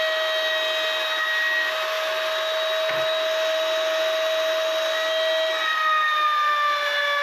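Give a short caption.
Palm router, clamped upside down in a vise as a router table, running at full speed with a steady high whine.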